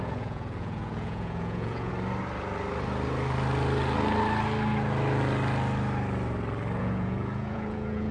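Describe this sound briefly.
Pickup trucks doing burnouts: engines held at high revs while the rear tyres spin and squeal on the pavement.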